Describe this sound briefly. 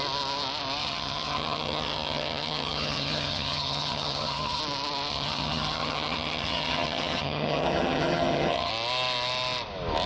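Nitro RC monster truck's small two-stroke glow engine with a tuned pipe, running at high revs as it is driven, its buzzing pitch wavering up and down with the throttle.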